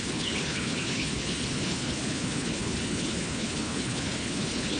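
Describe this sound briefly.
Steady rushing of a river.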